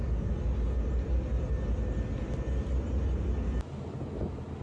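Steady low rumble of a car ferry under way, its engines and hull throbbing deep and loud; about three and a half seconds in it drops abruptly to a quieter, lighter rumble.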